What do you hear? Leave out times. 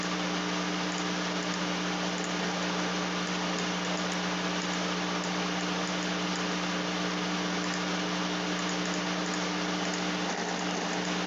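A steady low hum and hiss with faint, scattered clicks from a computer being operated.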